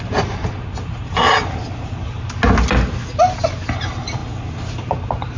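A steel square ruler and folding knives scraped and slid across a plastic cutting board: a few short rubbing scrapes, with a soft knock about two and a half seconds in and a few light clicks after.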